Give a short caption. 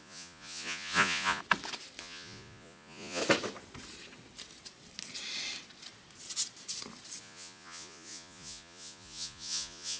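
A stack of Bowman baseball cards being thumbed through one by one in the hands: a fast, faint run of light cardstock clicks and flicks.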